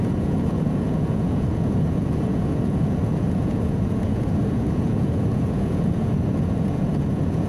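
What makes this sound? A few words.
airplane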